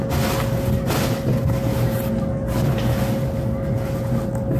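A boxed product being set down and shifted on a granite countertop: a few light knocks and rustles in the first second and a half, then quieter handling, over a faint steady hum.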